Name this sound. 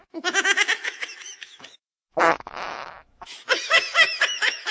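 fart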